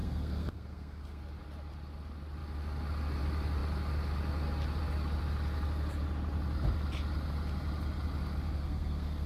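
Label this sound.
hum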